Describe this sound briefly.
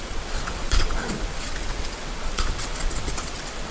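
Computer keyboard keys pressed one at a time: slow, irregularly spaced keystrokes of someone entering a username and password, over a faint low hum.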